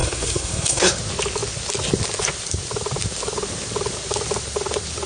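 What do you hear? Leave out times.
Wood fire crackling and popping under a grill grate, with scattered sharp clicks over a steady low crackle.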